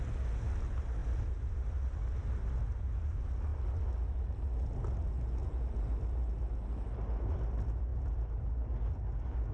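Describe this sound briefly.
Steady, loud wind roar buffeting an action camera's microphone on a road bike descending at about 50 to 65 km/h, mostly a deep rumble with a fainter rushing hiss above it.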